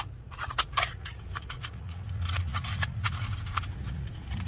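Small metal screws clicking and clinking as they are picked through by hand in a small plastic container: an irregular run of light ticks.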